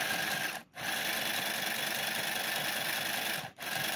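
Mini sewing machine with a plastic body running and stitching fabric under foot-pedal control, a steady mechanical whir that stops briefly twice, about a second in and again past three seconds in.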